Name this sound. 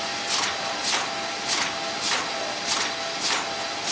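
screen printer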